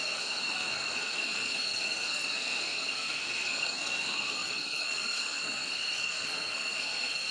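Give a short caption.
F-15J fighter's Pratt & Whitney F100 turbofan engines running at ground idle, a steady high-pitched jet whine over a rushing hiss.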